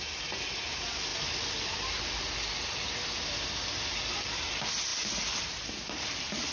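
Chicken with diced potatoes, carrots and bell peppers sizzling in a hot metal pan while a spatula stirs them. The sizzle surges louder for about a second, four and a half seconds in, and the spatula knocks sharply against the pan a few times near the end.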